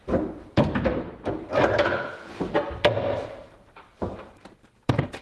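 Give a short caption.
Irregular knocks and thuds of a plywood sink cabinet being handled.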